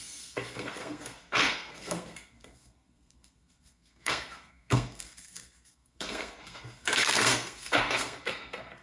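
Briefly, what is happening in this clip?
A deck of oracle cards being shuffled by hand: a run of papery rustles and slaps.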